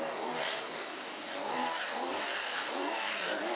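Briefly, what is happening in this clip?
Stihl FS 55R string trimmer's small two-stroke engine running, its revs rising and falling several times.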